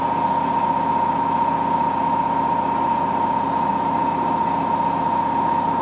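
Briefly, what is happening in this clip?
Electric train car's onboard equipment humming steadily.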